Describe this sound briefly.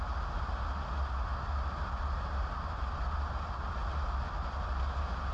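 Steady driving noise of a moving car heard from inside: a low rumble with an even tyre and road hiss over it.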